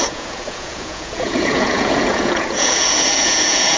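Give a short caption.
Scuba regulator breathing heard underwater.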